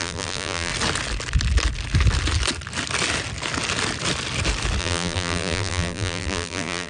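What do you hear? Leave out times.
Packaging being handled and torn open: irregular crinkling and tearing, with a few sharp clicks and knocks along the way.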